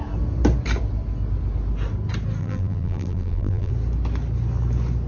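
Cut wooden boards knocking together a few times as they are picked up, carried and set down, the sharpest knock about half a second in, over a steady low buzz.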